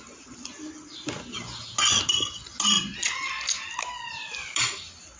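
Metal knife and fork clinking and scraping on a plate while cutting food, a handful of sharp clicks spread through. A faint high call glides down in pitch about three seconds in.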